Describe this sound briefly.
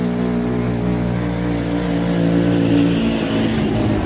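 Motorbike engine running at a steady speed with a constant drone.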